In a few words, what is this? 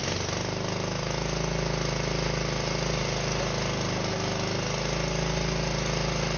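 small engine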